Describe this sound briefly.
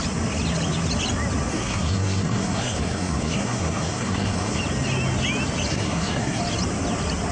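Small birds chirping, many short quick chirps that come thick and fast.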